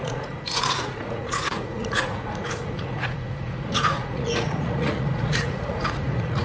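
Crunching and chewing of crispy batter-fried shrimp: a sharp crunch every half-second to second, over a steady low hum.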